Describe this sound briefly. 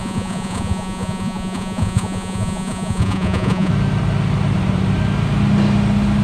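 Work-truck engines and job-site machinery running with a steady low hum.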